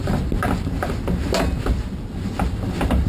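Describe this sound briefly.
Light clicks and a low mechanical rumble from the carriage of a restored South Bend metal lathe being run along its bed by hand, the feed gearing disengaged; it moves smoothly, with a little play.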